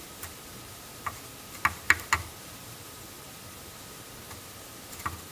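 A few faint, sharp clicks, about six of them spread apart and clustered around one and a half seconds in, over a quiet background with a faint steady high-pitched whine.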